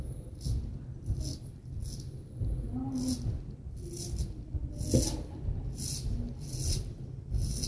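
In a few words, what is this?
straight razor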